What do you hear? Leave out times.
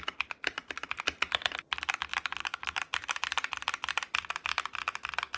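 Typing on an MK870 mechanical keyboard built with tactile switches in a two-piece plastic case.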